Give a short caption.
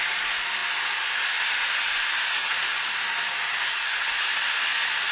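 Angle grinder with an abrasive disc running against the metal ferrule of a knife handle, a steady high hiss.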